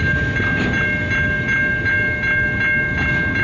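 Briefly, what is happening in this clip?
Intermodal freight wagons rolling past close by, their wheels clattering and rumbling over the rails. A steady high-pitched ringing tone sits over the rumble.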